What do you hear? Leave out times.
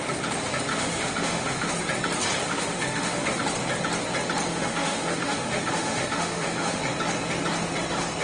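Automatic tissue napkin making machine running, its belt-driven rollers, embossing unit and band saw cutter making a loud, steady mechanical noise.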